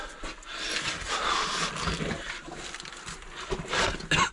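Clothing and gear scraping and rustling against dirt and stone as a person crawls through a narrow earthen tunnel, with a few sharp knocks near the end.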